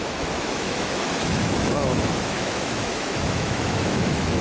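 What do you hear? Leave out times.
Strong wind gusting through oak trees, a rushing hiss that swells and eases, with the gusts buffeting the microphone in low rumbles.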